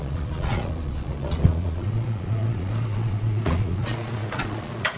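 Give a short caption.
Noodle-kitchen clatter.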